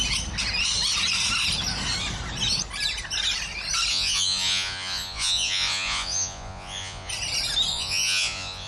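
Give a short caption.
A flock of rainbow and scaly-breasted lorikeets chattering and screeching continuously, many shrill calls overlapping.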